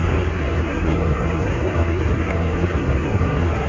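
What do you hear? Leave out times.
Steady interior running noise of a Nankai 6000-series stainless-steel electric train in motion: a low rumble of wheels on rail and traction equipment.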